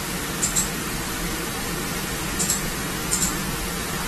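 Three faint computer mouse clicks, each a quick double tick of press and release, about a second in and twice close together near the end, over near-silent room tone.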